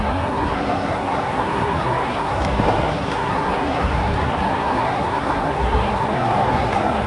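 Steady rushing of a shallow, fast river flowing over rocks.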